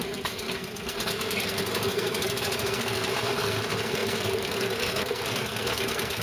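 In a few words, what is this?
mower engine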